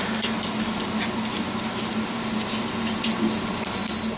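Light, scattered ticks and patters, a few of them sharper, over a steady low hum.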